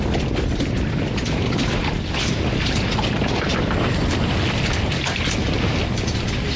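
Wind buffeting the microphone as a steady low rumble, with many short clicks and taps scattered through it.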